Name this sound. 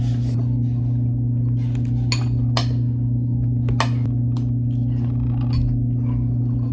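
dishes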